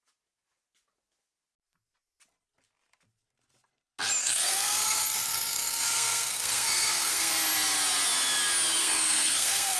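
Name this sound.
cut-off saw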